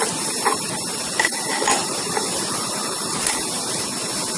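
A few faint ticks of metal tweezers tapping against the sample dish while picking out tiny fossil fragments, the clearest about two seconds in, over quiet room tone.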